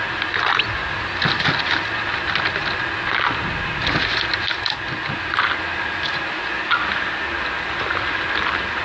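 Green chillies dropped into a steel bowl of water and washed by hand, with a run of small splashes and knocks against the steel, then quieter sloshing as the hands rub them in the water.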